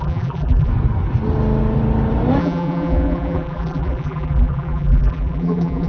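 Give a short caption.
2011 BMW E92 M3's 4.0-litre V8, with primary cats deleted, heard from inside the cabin. Its pitch climbs in two long pulls under acceleration, with steadier stretches and drops between, over a steady low rumble of road noise.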